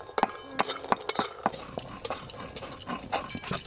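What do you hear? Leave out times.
Stone roller being rolled back and forth over a flat stone grinding slab (sil-nora), crushing dry-roasted spices into powder: a rapid, irregular run of gritty scrapes and knocks.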